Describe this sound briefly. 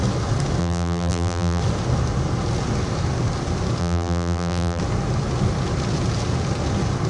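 Steady rumble of a car driving slowly through rain-flooded streets, heard from inside the cabin, with the hiss of rain and wet tyres over it.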